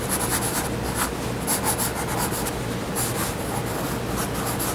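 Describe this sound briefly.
A pencil scratching on drawing paper in quick sketching strokes.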